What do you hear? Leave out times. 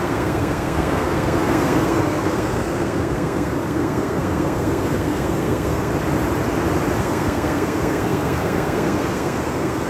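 Sea surf breaking on a sandy beach, with wind on the microphone: a steady rushing noise that rises and falls only slightly.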